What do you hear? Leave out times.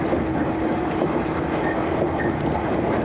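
Inside a 115 series electric train running at steady speed: a constant whine from the traction motors over the steady rumble of wheels on rail.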